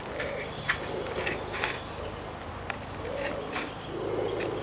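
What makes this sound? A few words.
scissors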